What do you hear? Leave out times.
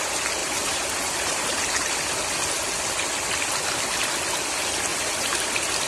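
Muddy floodwater rushing fast across an overtopped road and through roadside bushes: a steady, churning rush of water.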